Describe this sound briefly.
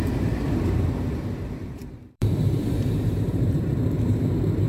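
Steady low road and engine noise of a car driving, heard from inside the cabin.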